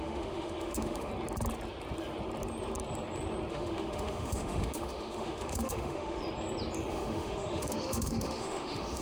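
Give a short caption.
Bicycle rolling along a paved cycle track: steady tyre and rolling noise, broken by scattered sharp knocks and rattles from bumps in the path.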